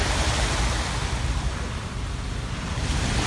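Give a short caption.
Small waves breaking and washing up a sandy beach.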